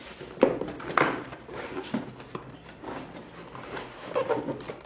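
Cardboard packaging being handled: an inner box scraping and sliding out of its snug outer sleeve, with a couple of sharp knocks about half a second and a second in.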